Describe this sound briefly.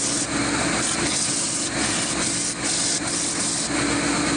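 A dust extractor draws air through its hose with a steady hiss, while a Record Power wood lathe spins a turned bowl with a steady hum beneath.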